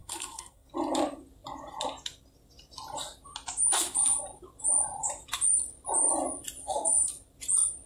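A knife sawing through a tough plastic MRE rice pouch, the film crinkling and scraping with each stroke. From about four seconds in each stroke carries a short high squeak, roughly two a second.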